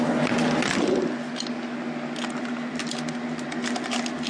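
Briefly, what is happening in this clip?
Die-cast toy trains handled and pushed along plastic track: scattered clicks and knocks.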